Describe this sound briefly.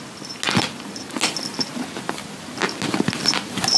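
Scattered light clicks and knocks of a kitten batting and scrabbling around inside a cup holder, with a faint high whine coming and going.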